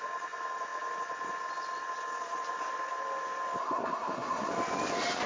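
A faint steady hum, joined from about three and a half seconds in by rough wind noise on the microphone that grows louder near the end.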